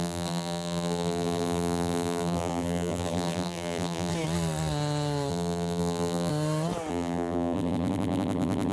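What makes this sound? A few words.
chainsaw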